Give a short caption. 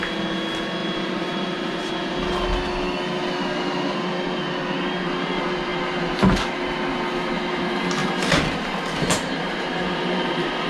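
iRobot Roomba j7 robot vacuum running with a steady whir and a few sharp knocks.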